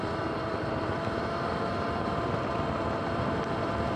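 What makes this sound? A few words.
electric motorbike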